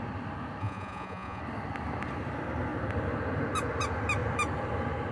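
A puppy chewing a squeaky plush duck toy, setting off its squeaker four times in quick succession about three and a half seconds in.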